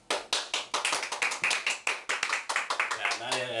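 A small group clapping by hand, the separate claps starting about a third of a second in and thinning out about three seconds in, when a man's voice comes in.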